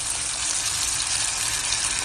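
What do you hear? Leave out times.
Turon, banana and jackfruit spring rolls, sizzling in hot oil in a small saucepan.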